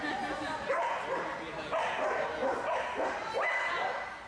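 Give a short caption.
Dogs barking several times, with people's voices in the background.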